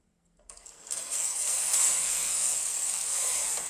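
Brother KH930 knitting machine carriage pushed across the needle bed in one pass, knitting a row: a steady, even mechanical noise that starts just under a second in and stops sharply just before the end as the carriage reaches the end of the bed.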